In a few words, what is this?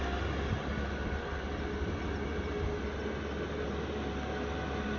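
tractor engine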